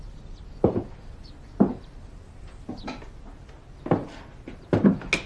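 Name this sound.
door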